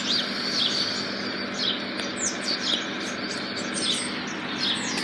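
Small birds chirping in short, scattered calls, over a steady low hum.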